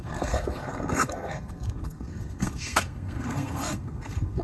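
The zippered fabric rain canopy of a cargo bike being handled and opened: a zipper drawn and the cover rustling, with a few short scrapes.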